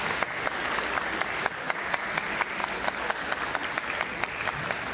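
Audience applauding, dense at first and thinning to scattered individual claps over the last few seconds.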